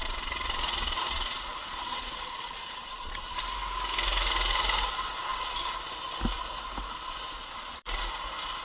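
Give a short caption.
Coleman CT200U mini bike's single-cylinder four-stroke engine running under way.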